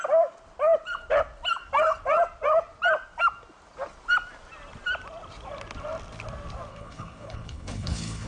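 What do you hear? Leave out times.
A pack of beagles baying and barking while running a rabbit.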